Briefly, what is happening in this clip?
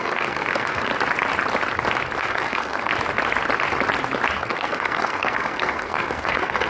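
Audience applauding.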